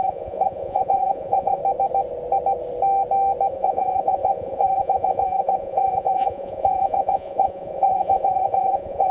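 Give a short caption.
Morse code on a Yaesu FT-817D transceiver's speaker.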